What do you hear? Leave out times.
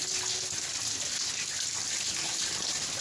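Heavy rain pouring down, a dense hiss full of the patter of drops.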